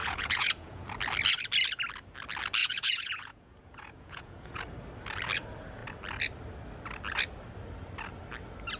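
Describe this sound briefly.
Orange-chinned parakeets screeching.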